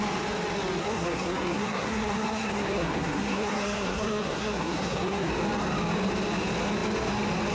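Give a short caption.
Several chainsaw engines running and revving among a crowd, continuous through the whole stretch, with crowd voices underneath.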